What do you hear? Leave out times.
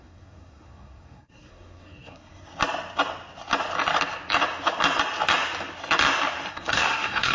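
A smooth stone rolling and clattering fast around a carved wooden bowl, driven by a hand crank.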